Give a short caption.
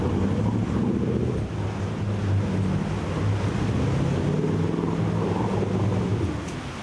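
Boat engine running steadily at trolling speed, with wind buffeting the microphone and water rushing past the hull.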